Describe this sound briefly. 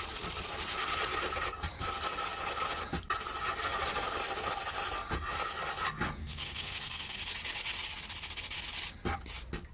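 A stiff hand brush scrubs a rusty scissor blade in rapid strokes, in uneven bursts with short pauses.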